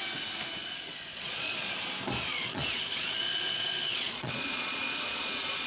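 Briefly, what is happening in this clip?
Cordless drill driving screws into an electric fireplace insert.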